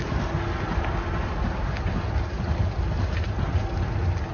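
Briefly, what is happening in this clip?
Wind buffeting the microphone outdoors: a low, gusting rumble that never settles, over a faint steady hiss.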